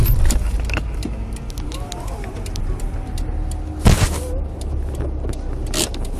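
Steady low rumble of a vehicle on the road, with a sharp knock about three and a half seconds in and a lighter one about five and a half seconds in.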